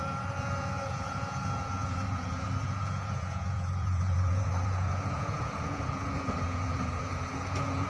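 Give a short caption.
Hydraulic excavator's diesel engine running steadily with a whine, working as it digs and swings its bucket.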